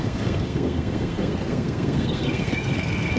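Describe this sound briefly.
Steady engine and road noise of a city bus moving through traffic, with vehicle horns honking.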